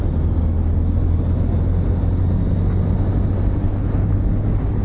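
Honda Grom's small single-cylinder engine running at a steady cruise, mixed with heavy wind rush on the microphone.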